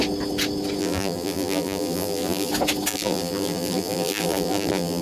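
Spin mop worked over a tiled kitchen floor: faint scattered taps and knocks, one sharper knock a little past halfway, over a steady low hum.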